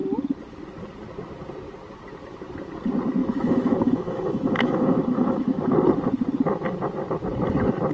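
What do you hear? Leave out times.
Scuba diver's breathing heard underwater.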